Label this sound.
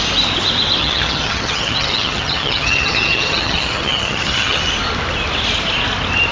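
birds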